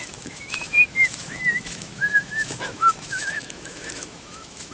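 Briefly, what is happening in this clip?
Bare feet crunching over dry, stubbly grass with scattered crackles of dead stems and twigs. Over the steps runs a long, meandering string of whistled notes that rise and fall in pitch.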